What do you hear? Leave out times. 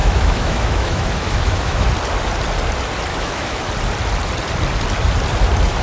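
Steady hiss of falling rain, with a low rumble underneath.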